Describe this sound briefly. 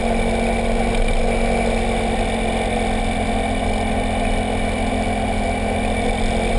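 Motorcycle engine running steadily at road speed, its note rising and falling a little, under low wind rumble and tyre noise picked up by a camera mounted low by the front wheel. A few brief louder bumps come through along the way.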